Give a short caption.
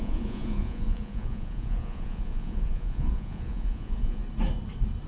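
Hiroshima Electric Railway 700-series tram running along street track, heard from inside the car: a steady low rumble of motors and wheels.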